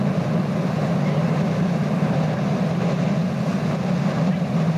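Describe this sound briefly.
A steady, deep roar of a churning lava lake in a volcanic crater, recorded at the crater rim.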